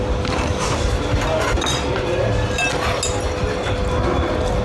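Wooden chopsticks clinking and scraping against a metal tray of fried noodles as they are picked up, a few light clinks spread through, the loudest about two seconds in.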